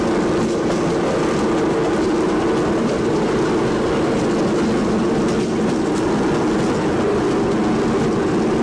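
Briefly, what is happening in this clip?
Motorrodillo, a motorcycle-powered rail cart on ball-bearing wheels, running steadily along railway track: the motorcycle engine under way mixed with the rolling of the bearing wheels on the rails, loud and unbroken.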